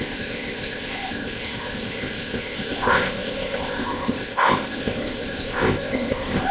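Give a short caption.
Isle of Man Railway steam locomotive Kissack, a Beyer Peacock 2-4-0 tank engine, hissing steam and working its train slowly past. Its exhaust beats and occasional sharp clanks grow louder as it draws near.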